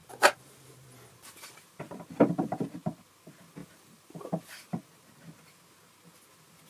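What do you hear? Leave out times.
Pencil scratching marking lines inside a wooden box, in a run of short strokes, mixed with wood rubbing and light knocks as the box and its plywood front are handled.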